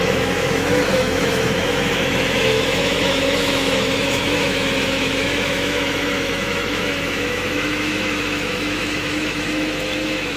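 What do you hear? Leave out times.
Kubota tractor's diesel engine running steadily under load while pulling a disc plough through the soil, growing gradually fainter as it moves away.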